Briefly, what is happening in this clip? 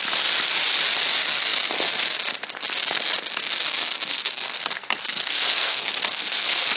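Fireworks going off close by.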